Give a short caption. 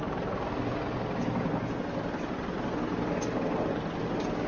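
Steady engine drone with a low hum, running evenly throughout.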